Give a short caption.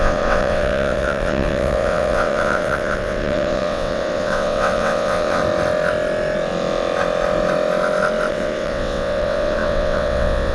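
Heiniger cordless pet clipper running with a steady electric hum while it trims the fur between a poodle's paw pads.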